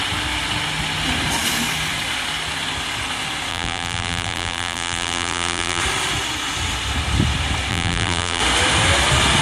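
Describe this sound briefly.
Diesel engine of a fire-department hazardous-materials truck running as the truck makes a slow U-turn.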